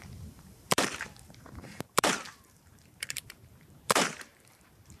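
A Heritage single-action rimfire revolver firing .22 Long Rifle rounds: three sharp gunshot cracks about one to two seconds apart, the last with a short ringing tail. A few light clicks come between the second and third shots.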